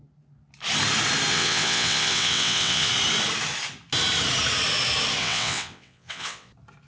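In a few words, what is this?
drill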